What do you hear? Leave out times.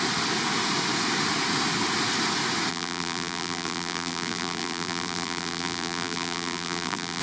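Steady rushing noise of the Eisbach standing river wave, fast water breaking into churning whitewater.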